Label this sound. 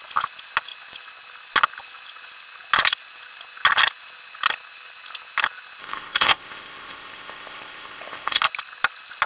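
handling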